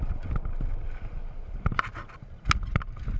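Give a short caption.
Mountain bike descending a dirt and gravel downhill trail, heard from a rider-worn GoPro: wind on the microphone and tyre rumble, with sharp rattles and clacks from the bike over bumps.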